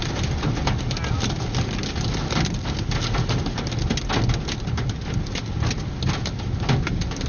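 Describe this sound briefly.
Heavy rain pelting the windshield and roof of a moving car, a dense patter with many sharp taps, over the car's steady low road noise.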